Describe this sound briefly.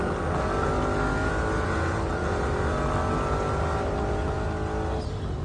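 Porsche Cayenne Turbo GT's 4.0-litre twin-turbo V8 accelerating hard. Its pitch climbs in long pulls and drops back several times as it shifts up.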